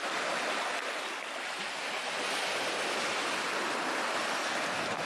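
Small sea waves washing in over rocks and pebbles, the rush swelling toward the middle and easing again, with a few faint clicks.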